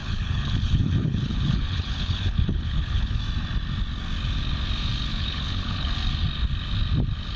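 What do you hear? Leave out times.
Small petrol engine of a backpack power sprayer running steadily while spraying, its note growing fainter as the sprayer is carried away.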